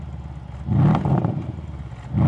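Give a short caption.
Mercedes-AMG SL63's twin-turbo V8 through a MEC Design aftermarket exhaust: three sharp throttle blips from idle, each rising and falling.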